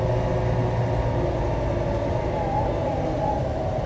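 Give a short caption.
JCB 540-140 Loadall telehandler's diesel engine, heard from inside the cab while the machine drives.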